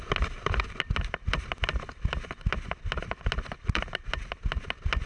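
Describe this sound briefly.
Camera mount strapped to a trotting dog, thumping and rattling in a rapid, steady rhythm with each stride.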